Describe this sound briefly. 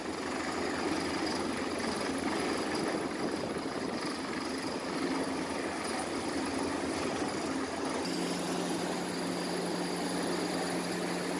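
Large search-and-rescue helicopter flying in and hovering low overhead.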